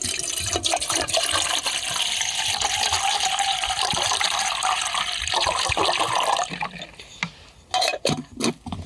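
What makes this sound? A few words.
water pouring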